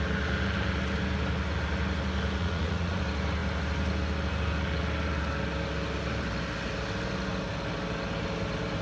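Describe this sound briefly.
Diesel engines of a tracked bulldozer and a wheel loader working on sand: a steady low drone whose pitch shifts a few times as the engines rev up and settle.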